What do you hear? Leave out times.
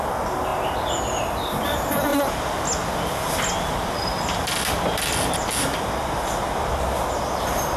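Outdoor garden ambience: insects buzzing over a steady background hiss and low rumble, with scattered short high chirps.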